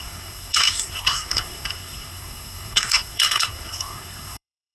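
Light clicks and taps from handling a telescoping backdrop-stand pole and its plastic lock collar: a few sharp clicks about a second in and a quick cluster around three seconds in. The sound cuts out briefly near the end.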